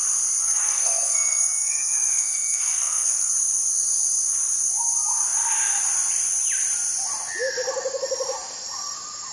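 Nature ambience of insects and birds: a steady high insect drone with scattered bird chirps and calls. The drone stops about three-quarters through, and near the end there is a short call of rapid, even pulses.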